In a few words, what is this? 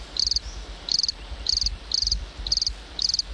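insect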